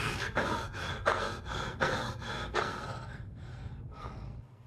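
A man panting hard, quick gasping breaths about two a second that grow quieter and fade out about four and a half seconds in.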